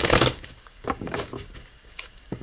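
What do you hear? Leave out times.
Tarot cards being shuffled.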